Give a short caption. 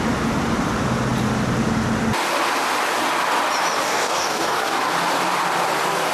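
Steady outdoor rushing noise of wind and water at the water's edge.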